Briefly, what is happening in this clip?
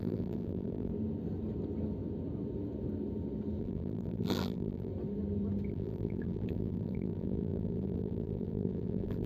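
Steady low rumble and hum of an Airbus A320-family airliner's jet engines at taxi power, heard from inside the passenger cabin as the plane taxis toward takeoff.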